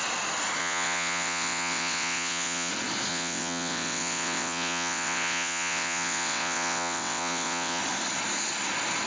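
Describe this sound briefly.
Radio-controlled scale Hughes 500 model helicopter running steadily, its motor and rotors making a constant whine whose pitch shifts as it flies and hovers.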